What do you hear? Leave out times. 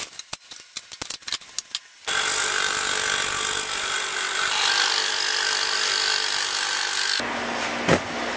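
Scroll saw running and cutting through a wood board, a fast steady buzz of the reciprocating blade with a thin steady whine.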